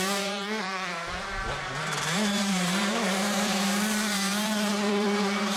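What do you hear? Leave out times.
2016 KTM 125SX single-cylinder two-stroke engine, fitted with an FMF Fatty expansion chamber and Titanium Powercore 2.1 silencer, being ridden hard. The revs climb and fall repeatedly through the gears, with quick throttle blips.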